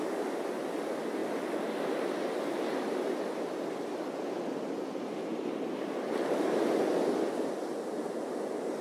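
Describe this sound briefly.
Atlantic surf breaking on a sandy beach: a steady wash of waves, with louder surges several times as waves break close to the shore.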